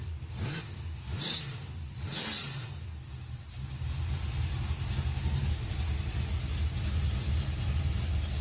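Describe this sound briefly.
1969 Camaro's carbureted V8 running steadily at a fast idle.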